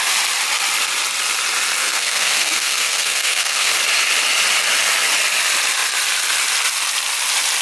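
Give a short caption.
Fish steaks coated in red masala sizzling steadily as they shallow-fry in oil on a large flat pan.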